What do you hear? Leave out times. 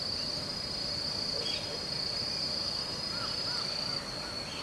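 Autumn insect chorus: a steady, unbroken high trill, with a fainter low steady tone beneath it. Short, high, falling chirps are scattered through.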